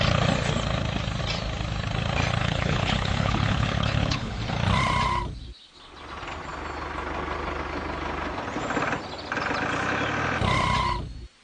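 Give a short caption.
Tractor engine running steadily.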